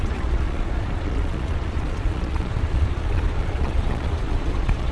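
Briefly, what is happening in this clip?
Spring water trickling and pattering steadily, with scattered small drip-like clicks.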